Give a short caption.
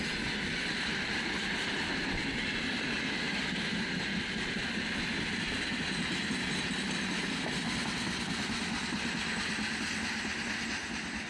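Open gondola wagons of a freight train rolling past on the rails, a steady rumble of steel wheels with scattered knocks over the rail joints.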